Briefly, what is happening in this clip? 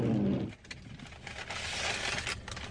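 Paper takeout bag crinkling and rustling as it is opened and rummaged through.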